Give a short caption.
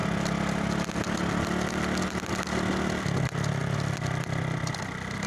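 Small motorcycle engine running while riding.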